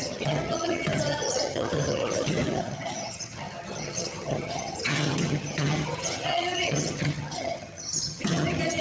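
A basketball bouncing on a hard tiled court: irregular thuds, the loudest about two seconds in and again near the end. Players' voices call out between the bounces.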